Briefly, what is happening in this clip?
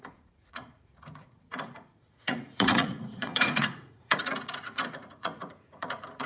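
A wrench tightening the nut on the wheel-height adjustment bolt of a Troy-Bilt walk-behind mower: metal clicking and clinking in short runs, with brief pauses between.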